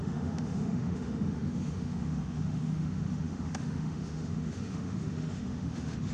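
Steady low engine rumble with a continuous hum, and a single sharp click about three and a half seconds in.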